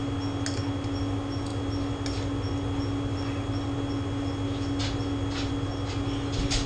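Steel knife and fork cutting steak on a ceramic plate: a few sharp clicks of cutlery against the plate, more of them near the end, over a steady hum.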